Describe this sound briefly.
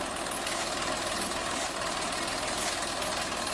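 Tractor's diesel engine running steadily while it drives a belt-driven chaff cutter off its rear wheel. The cutter's flywheel knives chop green fodder with a fast, continuous clatter.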